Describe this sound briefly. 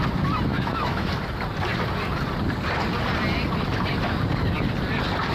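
Low rumble of wind on the microphone and the boat.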